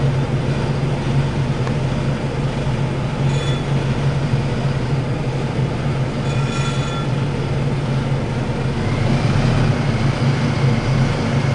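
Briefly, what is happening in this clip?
Clark forklift running steadily while its hydraulic rotator attachment turns the forks.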